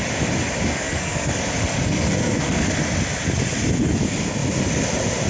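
Gusty wind buffeting the microphone over choppy surf washing up the beach.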